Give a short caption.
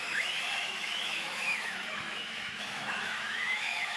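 Radio-controlled UTV trucks racing, their electric motors and drivetrains whining high, rising and falling in pitch again and again as they speed up and slow down around the course, with a few short knocks, such as a truck landing off a jump.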